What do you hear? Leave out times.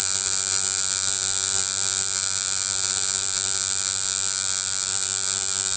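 Deki Irons Sensei rotary tattoo machine running steadily at about 6 volts, a constant electric buzz, while its 9-round magnum packs black ink into practice skin.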